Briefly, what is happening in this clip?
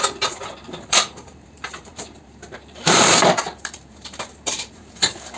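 Sheet-metal parts of a fan coil unit clattering and rattling as they are pried and pulled apart by hand, in irregular bursts of sharp metallic clicks and knocks with short pauses between.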